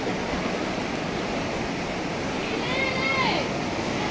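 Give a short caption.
Fast-flowing floodwater rushing steadily through a flooded street, a continuous even rush of water.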